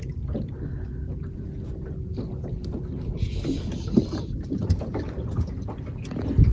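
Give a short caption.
Water lapping against a small boat's hull under a steady low rumble.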